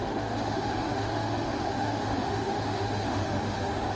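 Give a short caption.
New Holland Dabung 85 tractor's four-cylinder diesel engine running steadily under load, driving a wheat thresher through its PTO, together with the clatter of the thresher.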